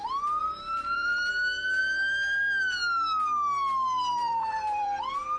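Ambulance siren wailing, its pitch sliding slowly up and down: it climbs for about two and a half seconds, falls for about two and a half, then climbs again near the end.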